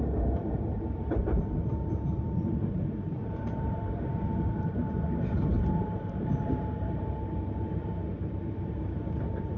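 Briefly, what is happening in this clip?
Electric S-Bahn commuter train running at speed, heard from inside the carriage: a steady rumble of wheels on track under a constant high-pitched whine.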